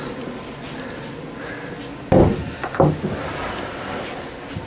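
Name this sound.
hand plane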